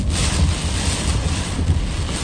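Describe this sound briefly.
Typhoon wind and heavy rain battering a moving car, heard from inside.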